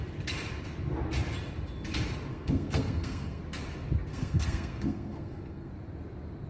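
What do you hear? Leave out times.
Construction-site hammering.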